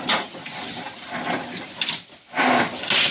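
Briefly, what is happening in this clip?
Irregular creaks, knocks and scraping from a REO 6x6 truck loaded with bamboo as it crawls slowly through brush.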